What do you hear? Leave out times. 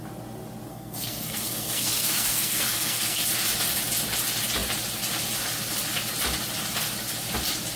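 Cooking sounds: scattered clinks and knocks of containers and utensils being handled, over a steady hum.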